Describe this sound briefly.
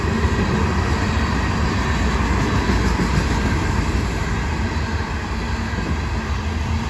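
Freight train cars rolling past at close range: a steady noise of steel wheels running on the rails, heaviest in the low end, with no break.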